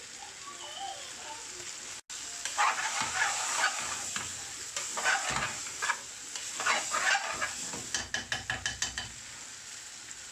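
Chicken curry sizzling in an aluminium frying pan while a metal spoon stirs and scrapes it in several long strokes, with a quick run of clicks near the end.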